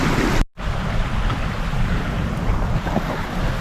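Wind on the microphone outdoors: a steady low rush with a fainter hiss above it, broken by a brief complete dropout about two-thirds of a second in.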